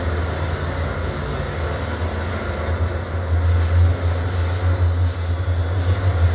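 Loud, deep bass rumble played through the speakers of a psychoacoustic sound installation, with a fainter hiss above it. It jumps up right at the start, then wavers and swells in level.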